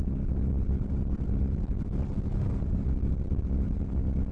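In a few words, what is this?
motorcycle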